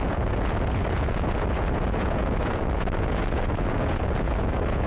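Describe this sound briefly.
Wind rushing over the microphone of a bicycle-mounted camera while riding at race speed, a loud, steady roar of noise with the bike's tyre and road hum underneath.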